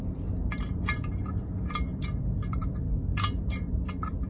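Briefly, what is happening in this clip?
Light, irregular metallic clicks and taps as fingers handle the brass float and aluminium body of an Autolite 2100 carburetor during a float adjustment.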